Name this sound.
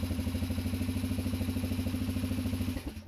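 ATV engine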